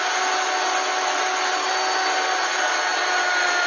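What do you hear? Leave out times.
Corded electric drill in a homemade wooden drill-press stand running with a steady motor whine while drilling into a wood block clamped in a wooden vise.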